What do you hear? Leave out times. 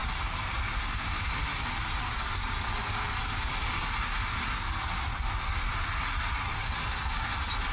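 Clockwork wind-up tin toy highway running: the spring motor and the tin cars give a steady, continuous rattle as they shuttle along the metal track.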